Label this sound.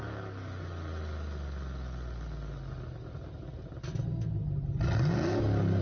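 truck exhaust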